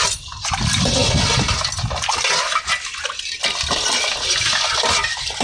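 Perforated metal ladle clinking and scraping against a metal basin as crabs and snails are stirred and sorted in it, with some water sloshing. The clinks come irregularly, a few sharp ones standing out.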